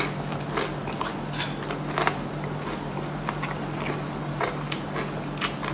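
Low steady hum with faint, scattered clicks, about ten of them spread irregularly.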